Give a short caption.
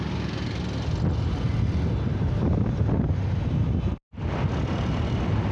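Road traffic heard from a moving motorcycle: the steady low noise of engines and tyres.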